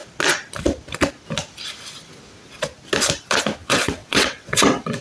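A deck of tarot cards being shuffled by hand: a string of quick, papery card slaps and flicks, with a short lull about one and a half seconds in.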